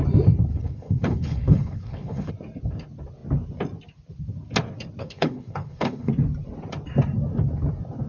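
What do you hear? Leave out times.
Irregular clicks, knocks and clunks from a glider's cockpit and fuselage as it is handled on the ground, over a low rumble.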